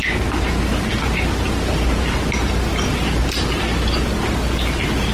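Sparse, sharp clicks and small cracks of a cooked king crab leg's shell being pried apart and picked with the fingers, at irregular intervals over a faint low hum.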